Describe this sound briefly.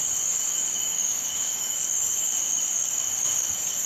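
Steady, high-pitched drone of a tropical forest insect chorus, with a few short bird chirps now and then.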